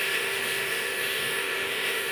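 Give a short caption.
Pressure washer running steadily.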